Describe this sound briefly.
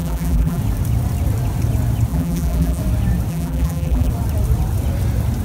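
Outdoor ambience during a snowfall.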